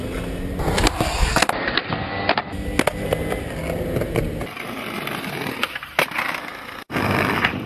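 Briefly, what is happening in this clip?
Skateboard wheels rolling on concrete and paving, with repeated sharp clacks of the board popping and landing during tricks. The sound changes abruptly at several points where separate clips are joined.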